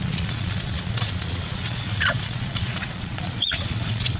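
Young macaques squealing: one sharp falling squeal about halfway through and a short, loud, shrill cry near the end, over a steady low hum.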